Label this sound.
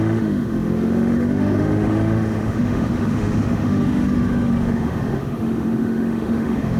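motorcycle engine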